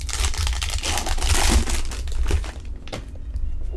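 Trading-card pack wrapper crinkling and tearing. It is loudest about one and a half seconds in, then dies down to a few light clicks.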